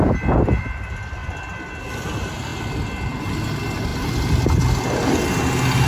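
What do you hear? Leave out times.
San Diego Trolley light-rail train at a street grade crossing, heard over wind and road noise.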